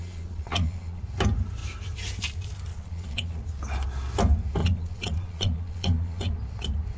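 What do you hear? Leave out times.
Open differential of a Nissan Frontier being turned over by hand with its cover off: irregular metallic clicks and clacks from the ring and spider gears as they rotate, over a low steady rumble. The spider gears have excess play, which the mechanic takes for wear.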